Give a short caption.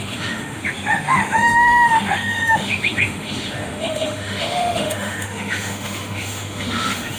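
House crows pecking at scattered grain on a concrete floor.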